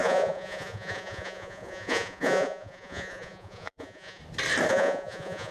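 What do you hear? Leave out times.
Skateboard on a concrete garage floor.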